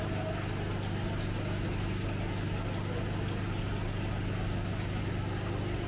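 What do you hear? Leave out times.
Aquarium air pumps and filters running along a bank of fish tanks: a steady low hum with water bubbling underneath.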